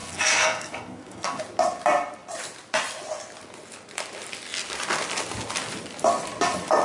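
Metal spoon scraping and clinking against a stainless steel bowl as sticky minced chicken is scooped out, in an irregular run of scrapes and clinks with a cluster near the end.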